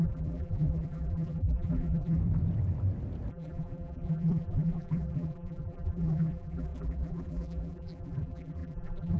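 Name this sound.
glacier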